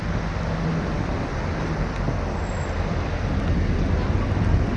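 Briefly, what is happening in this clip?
Steady city street traffic heard from a moving bicycle: a continuous low rumble of passing motor vehicles.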